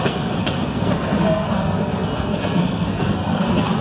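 Double-stack intermodal freight train's well cars rolling past: a loud, steady rumble of steel wheels on the rails.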